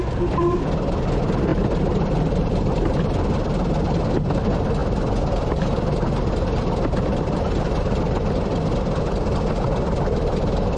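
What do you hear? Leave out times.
The 15-inch-gauge steam locomotive River Mite running along the line, a steady rumble of wheels and engine throughout.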